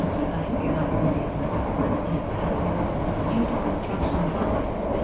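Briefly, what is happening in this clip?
Vienna U-Bahn metro train running on the track, heard from inside the passenger car as a loud, steady rail noise.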